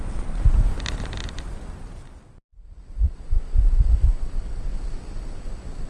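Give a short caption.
Low, irregular rumbling and thudding on a handheld camera's microphone.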